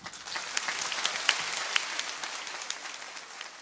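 Audience applause, swelling over the first second and tapering off toward the end.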